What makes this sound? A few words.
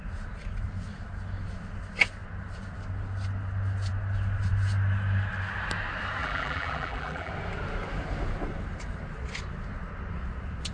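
vehicle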